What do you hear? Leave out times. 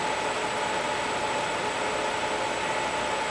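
Steady hiss with a few faint, constant high whining tones and no distinct events: the room tone of a small room, with no audible strokes of the brush.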